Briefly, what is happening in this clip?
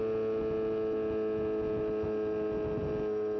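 Sportbike's inline-four engine heard from the rider's seat, running steadily at cruising revs on a motorway.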